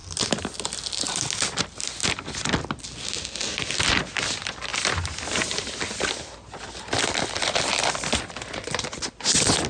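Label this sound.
packaging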